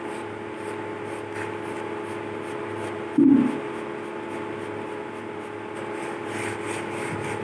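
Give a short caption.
Graphite pencil scratching and rubbing on paper in short sketching strokes, over a steady background hum.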